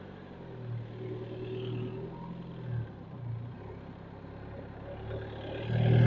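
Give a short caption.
2018 Isuzu D-Max pickup's 2.5-litre four-cylinder turbodiesel running as it drives along a dirt track toward and past the camera, growing louder as it approaches.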